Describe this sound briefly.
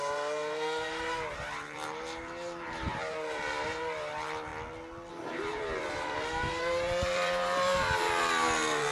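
Control-line stunt model aeroplane in aerobatic flight: its small engine and propeller run steadily.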